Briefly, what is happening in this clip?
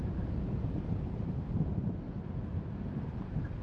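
Wind buffeting the microphone, loud and low, over the running of a Mitsubishi Pajero driving up a rough off-road track.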